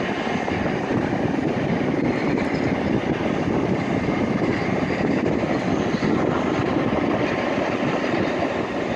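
Distant Boeing 737 airliner's jet engines on landing, a steady rushing rumble with no sharp changes.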